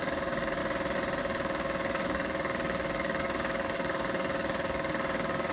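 Super 8 film projector running: a faint, steady mechanical whir with a fast, even flutter.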